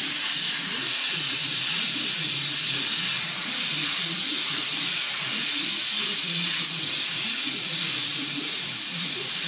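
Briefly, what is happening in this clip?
Airbrush spraying paint.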